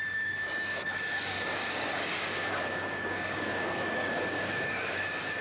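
Steam train making an emergency stop after its emergency brake is pulled: a steady high-pitched wheel-and-brake squeal over a loud rushing rumble, which swells about half a second in.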